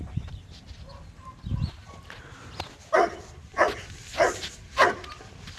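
A dog barking four times in quick succession, about a second and a half apart at most.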